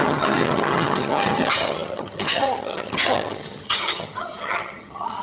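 Stage swords clashing in a fight: a run of sharp metallic strikes, four clear ones about two-thirds of a second apart from about one and a half seconds in, with voices underneath.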